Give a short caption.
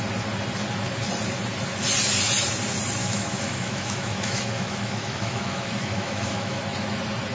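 A steady low mechanical drone, with occasional clinks and scrapes of a metal spatula on a steel flat-top griddle.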